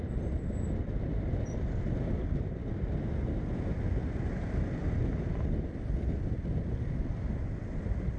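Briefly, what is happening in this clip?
Steady wind rush and road noise on a roof-mounted action camera as a car drives along a wet city road.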